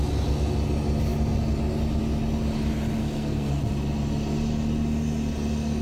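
Engine of a wheeled snowblower tractor running steadily, a continuous low drone with a steady hum. It is heard through a window, and it eases slightly as the machine moves away. There is one brief tick about three and a half seconds in.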